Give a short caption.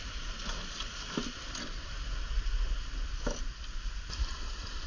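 Scattered small clicks and clinks of dive gear and footsteps on a rocky shore over a steady hiss.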